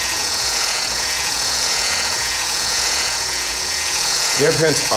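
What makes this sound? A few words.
hand blender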